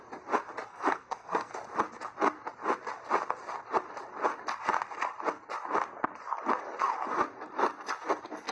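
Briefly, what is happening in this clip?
Chewing refrozen block ice, close-miked.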